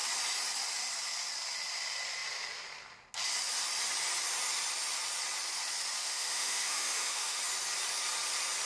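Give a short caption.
An old corded Makita electric drill running free with no load in three trigger pulls.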